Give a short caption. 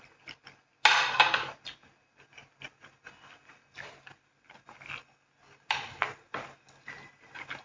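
Close-miked eating sounds: irregular chewing and crunching of food.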